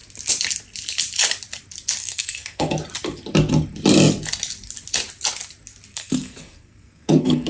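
Crinkling and rustling handling noise as batteries are unwrapped and handled, then a few knocks and clicks near the end as batteries are pressed into the small plastic battery compartment of a Zoom F2-BT recorder.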